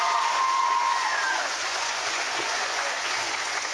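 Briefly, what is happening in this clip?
Audience applauding in a gymnasium.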